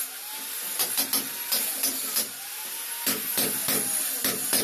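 Hand hammer striking a steel cold chisel, chipping into a brick wall: a run of sharp, irregular blows, pausing briefly near the start and again about two and a half seconds in.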